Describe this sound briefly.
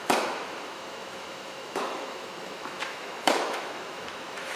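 Tennis rally.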